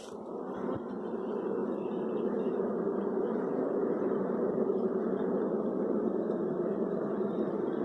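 Wild honeybee colony buzzing close up: a loud, dense, steady hum of many bees.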